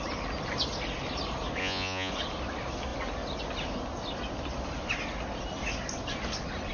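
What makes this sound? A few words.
birds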